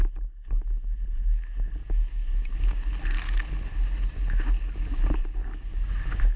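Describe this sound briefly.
Fanatic FreeWave windsurf board planing fast over chop: a steady rush of water and spray with irregular sharp slaps as the hull hits the waves, under a constant heavy rumble of wind on the microphone.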